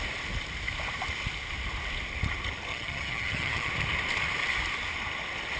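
Sea water rushing and splashing along the hull of a sailing yacht under way, as a steady hiss, with an uneven low rumble of wind on the microphone.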